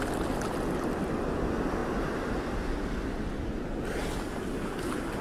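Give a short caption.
Sea water washing and lapping, with wind buffeting the microphone.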